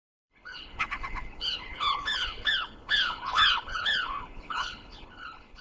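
Birds calling: a rapid series of short, harsh calls, each bending in pitch, several a second. It starts about half a second in and fades near the end.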